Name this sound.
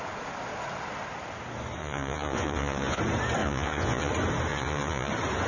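floodwater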